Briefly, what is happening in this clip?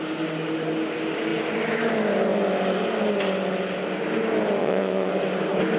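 Engines of several MINI Challenge race cars running on the circuit.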